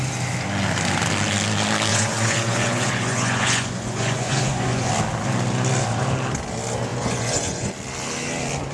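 Modstox stock car engines running as the cars lap a dirt track, a steady engine drone throughout, with engine notes rising and falling in the second half as the cars change speed.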